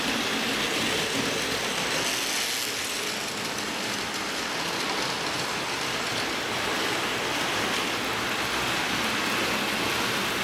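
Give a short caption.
Model train running on layout track.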